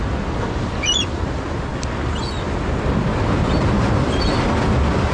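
Wind rumbling on the microphone over surf, with a few short, high gull calls.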